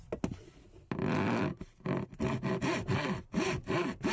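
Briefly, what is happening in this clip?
Hand saw cutting through a light laminated chipboard shelf in fast back-and-forth strokes, with a few short pauses.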